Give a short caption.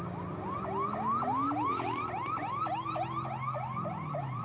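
A car engine revving hard, its pitch climbing and falling several times.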